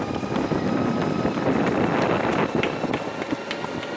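Rushing road and air noise from a camera vehicle moving alongside a runner, swelling to its loudest about two seconds in and then easing off.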